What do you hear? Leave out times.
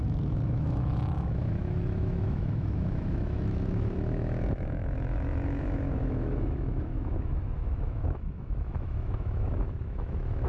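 Wind rushing over an action camera's microphone on a moving Peugeot Métropolis three-wheeled scooter, with the scooter's engine running steadily underneath.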